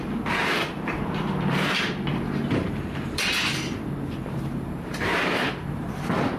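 Long metal bread hook and scraper scraping against the clay wall of a tandoor as baked Samarkand non are pried loose and lifted out. There are about six short, rough scrapes, one every second or so, over a steady low hum.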